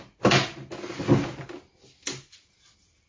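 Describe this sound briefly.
Hard plastic knocks and sliding scrapes as a detachable embroidery unit is pushed along a wooden bench and clicked onto an embroidery machine's free arm.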